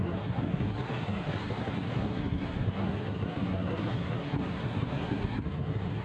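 Strong wind on the microphone, a steady low rumble, with waves breaking and splashing against shoreline rocks.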